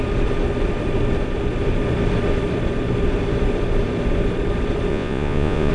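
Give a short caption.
Steady engine drone with road and wind noise from a vehicle cruising at an even speed, the pitch holding level throughout.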